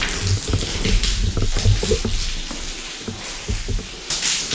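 Steady crackling patter of rain on the building, heard from inside, with scattered low thumps of footsteps on debris-covered floor.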